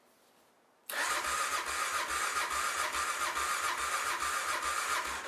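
Kawasaki KLR 650's single-cylinder engine cranked over by its electric starter for about four and a half seconds, pulsing evenly with each compression stroke, and not catching. The fuel petcock is off, so the freshly rebuilt engine gets no fuel.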